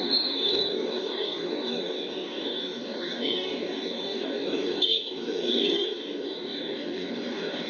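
Street traffic running steadily, with motorbikes and cars passing and a few short horn toots.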